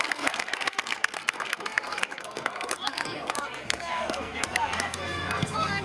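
Voices of players and spectators calling out at a soccer match, with a rapid run of quick knocks in the first half. A steady low hum comes in about halfway.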